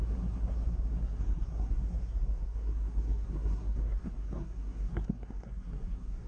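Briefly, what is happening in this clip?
UAZ-452 'Bukhanka' van driving along, heard from inside the cab: its engine runs with a steady low drone that shifts slightly in pitch now and then, with a few light clicks and rattles.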